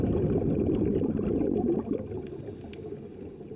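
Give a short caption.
A Snuba diver's regulator breathing heard underwater.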